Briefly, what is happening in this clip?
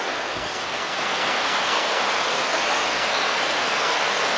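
Rushing river rapids.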